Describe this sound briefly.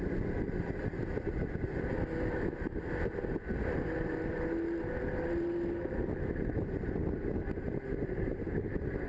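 TVR AJP 4.5-litre V8 racing engine heard from inside the cockpit at racing speed, its pitch climbing under acceleration and stepping down at gear changes.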